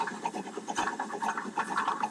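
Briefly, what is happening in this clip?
Crampton-type 4-2-0 steam locomotive running.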